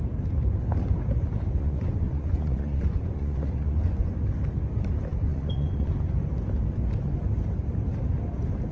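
Footsteps of the walker wearing the body camera, a steady stride on pavement, over a low steady rumble of street and microphone noise. One brief high chirp sounds about five and a half seconds in.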